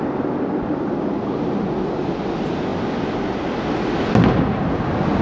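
Fireworks display: a steady rumble lingers after a volley of shell bursts, then a single sharp aerial shell bang about four seconds in, followed by its echo.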